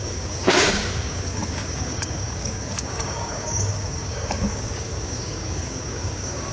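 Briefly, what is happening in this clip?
Outdoor ambience with a steady high-pitched insect drone.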